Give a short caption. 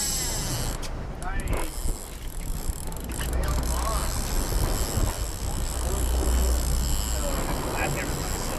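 Big-game conventional fishing reel clicking and whirring under load with a hooked sailfish on the line.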